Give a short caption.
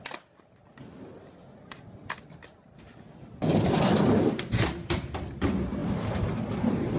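Skateboard wheels rolling on concrete and asphalt, with repeated sharp clacks of the board hitting the ground.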